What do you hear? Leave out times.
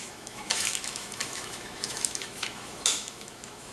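Kitchen knives chopping and slicing on a cutting board: irregular sharp knocks as red bell pepper is cut and smoked sausage is sliced.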